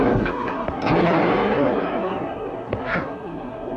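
Spring-loaded landing-gear leg of a full-scale Apollo Lunar Excursion Module mockup swinging out on its own once the release pin is pulled. It slams into its deployed, locked position with one loud clank about a second in, which rings and dies away over about two seconds.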